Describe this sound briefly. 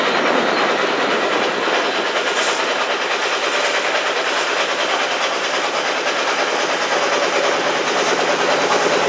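Engine of a river boat running steadily under way, a fast even chugging.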